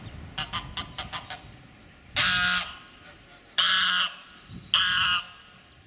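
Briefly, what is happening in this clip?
White domestic goose honking loudly and repeatedly, about eight short, strident calls at irregular intervals with a few softer short notes between them: territorial honking of a goose guarding its ground.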